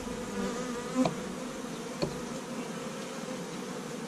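Carniolan honey bees buzzing around an opened hive, a steady hum, with a couple of light knocks about one and two seconds in.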